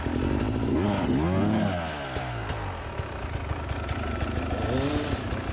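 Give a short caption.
Sherco enduro motorcycle engine ticking over quietly.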